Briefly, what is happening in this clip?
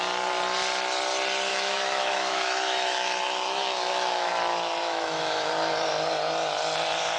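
Hopped-up Dodge pickup's 6.7-litre Cummins turbo-diesel at full throttle, hauling a pulling sled under heavy load.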